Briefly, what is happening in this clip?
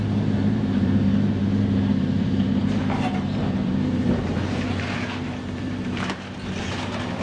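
Demolition excavator's diesel engine running under changing load while its hydraulic grab crushes and tears apart the brick and timber of an old house.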